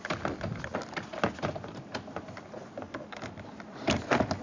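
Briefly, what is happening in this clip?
Irregular plastic clicks, taps and knocks as a pickup door's interior trim panel is handled and worked onto the door, with a few louder knocks spread through.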